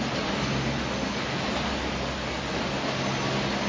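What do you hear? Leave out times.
Neral–Matheran narrow-gauge toy train running along the line, heard from aboard a carriage.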